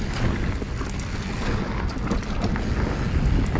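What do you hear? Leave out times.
Wind buffeting the microphone over a steady rumble.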